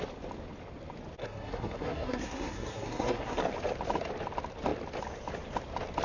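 Brompton folding bicycle rolling along a paved path: tyre noise with frequent small rattles and clicks from the bike, over a steady low rumble.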